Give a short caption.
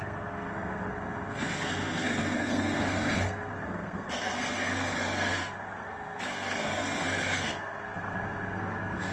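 Wood lathe turning a mallet blank while a hand-held gouge cuts the spinning wood: a rough, continuous scraping hiss of the cut over a steady machine hum.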